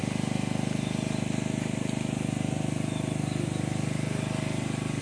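A small engine running steadily, a constant low drone with a fast, even pulse.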